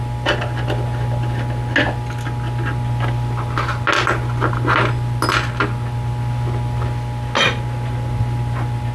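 Light metallic clinks and taps of a screwdriver, screw and small metal end bracket being handled while taking the magnetic DRO scale off the lathe bed, several close together about three and a half to five and a half seconds in and one sharp clink about seven and a half seconds in. A steady low hum runs underneath.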